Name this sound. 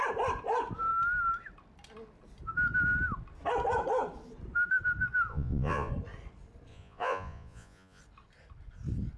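dog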